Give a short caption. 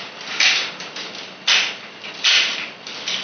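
Plastic clicks and knocks from a Robots in Disguise 2001 Megatron action figure being handled, as its parts are pegged and its joints moved.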